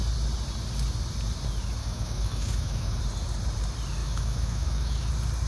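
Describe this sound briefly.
Summer evening insect chorus of crickets and other field insects: a steady high buzzing with a regular chirp repeating for much of the time, over a low rumble.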